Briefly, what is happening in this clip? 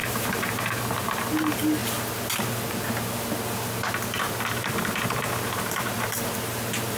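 Small, sharp clicks and taps of a screwdriver, screws and hands on the plastic body of a Roborock robot vacuum while its LiDAR sensor is unscrewed and lifted off.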